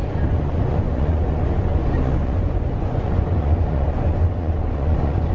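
Steady road noise inside the cab of a moving Thor Axis motorhome: a low, even drone of engine and tyres, with nothing standing out.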